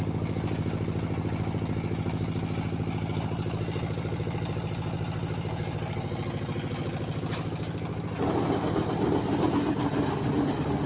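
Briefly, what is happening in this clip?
Concrete-block (batako) press machine running with a steady mechanical hum.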